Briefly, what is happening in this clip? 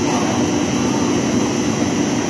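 Forklift engine running steadily, a constant drone that holds the same level throughout, with faint voices in the background.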